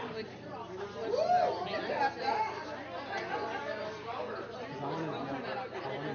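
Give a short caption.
Indistinct chatter of many people talking at once, echoing in a large hall.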